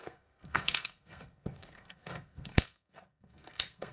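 Thick slime being squeezed and kneaded by hand, in irregular bursts of squelching and crackling, with one sharp click about two-thirds of the way in, typical of a trapped air pocket popping.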